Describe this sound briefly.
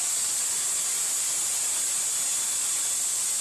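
Electric drill running steadily, spinning an engine valve while a razor blade scrapes carbon off it: a loud, steady hiss with a faint whine.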